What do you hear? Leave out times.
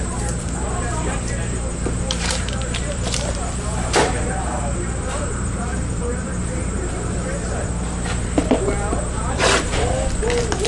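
Steady low electrical hum of the room.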